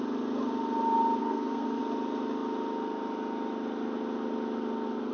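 Genmax 9000 inverter generator running steadily under a food truck's heavy electrical load, with a faint steady high whine above the engine hum.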